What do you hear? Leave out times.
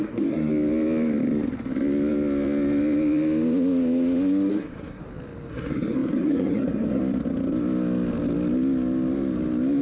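A motor vehicle's engine running hard and loud, its pitch rising and falling with the throttle, broken by a few short drops in loudness.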